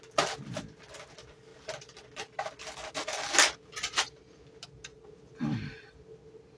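Scattered light clicks and taps of cured resin coasters and silicone coaster molds being handled on a plastic-covered work table, followed by a single low thump about five seconds in as a square silicone mold is picked up.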